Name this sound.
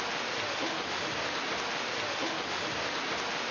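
water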